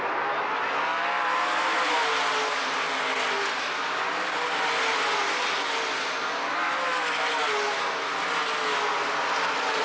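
A field of dirt-track race cars running hard around the oval, several engines at once, their pitch rising and falling in waves as the cars go through the turns and past.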